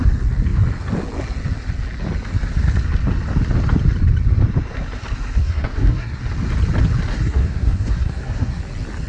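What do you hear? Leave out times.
Mountain bike rolling fast down a rooty dirt trail: tyres rumbling and the bike rattling and knocking over roots, with wind buffeting the camera microphone.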